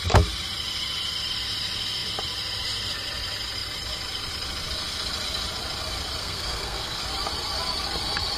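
Royal Enfield Interceptor 650's 648 cc parallel-twin engine running steadily as the motorcycle rides along, with one sharp thump under half a second in.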